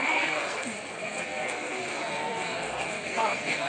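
Crowd of many people shouting and talking at once, voices overlapping, with a few raised calls standing out.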